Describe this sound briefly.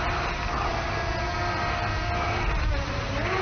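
Electric motors of a small RC aircraft giving a steady whine.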